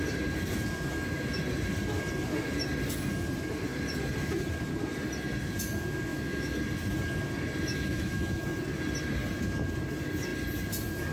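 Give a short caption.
Loaded aluminum coal cars of a long freight train rolling past close by: a steady low rumble of wheels on rail, with scattered clicks and clanks over the rail joints. A thin, steady high-pitched squeal from the wheels runs under it.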